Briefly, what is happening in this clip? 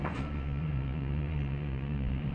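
Steady low engine drone, muffled through a closed window.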